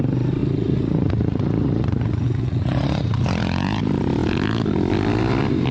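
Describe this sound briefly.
Pit bike's small single-cylinder four-stroke engine running as it is ridden, its pitch rising and falling with the throttle and gear changes.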